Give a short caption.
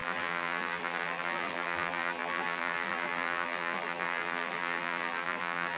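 Audience applauding steadily, with the last grand piano chord dying away in the first moment.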